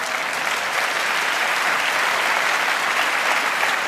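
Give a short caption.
Live audience applauding a punchline.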